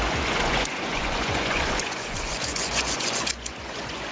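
River water rushing steadily over rocks, with a low rumble underneath and a few sharp clicks of small wooden pieces being handled, about one second, two seconds and three and a half seconds in.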